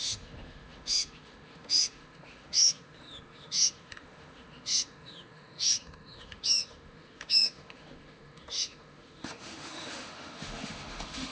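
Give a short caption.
Newly hatched chicks peeping in an incubator.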